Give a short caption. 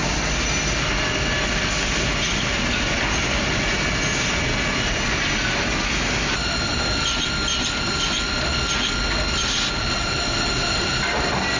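Woodmaster WM-S260 high-speed optimizing defect cutoff saw running, its feed rollers and conveyor belts moving timber.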